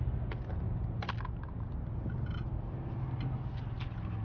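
Hollow knocks and clatter of a kayak paddle and plastic hull bumping against concrete steps, several separate sharp knocks, over a steady low rumble.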